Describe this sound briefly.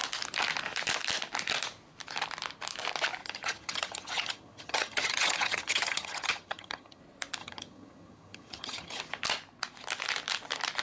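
Plastic packaging crinkling in the hands in repeated bursts with short pauses, as the packet is handled, turned over and opened.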